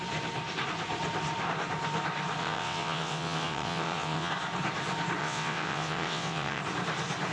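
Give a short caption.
Two steam tank locomotives, ÖBB 30.33 and 93.1420, double-heading a passenger train past: steady steam exhaust and the clatter of the carriages on the rails.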